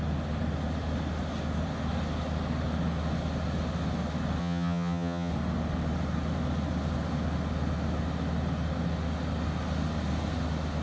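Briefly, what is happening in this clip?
Terex RH170 hydraulic front-shovel mining excavator and the haul truck beside it running steadily while the shovel loads the truck, a continuous heavy diesel engine sound with a steady low hum.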